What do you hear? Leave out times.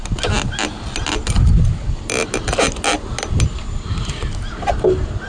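Clicks and knocks of a person moving on an aluminium ladder and handling the old plastic gutter spout at a motorhome's roof edge.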